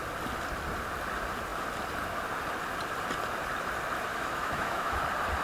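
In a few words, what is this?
river rapids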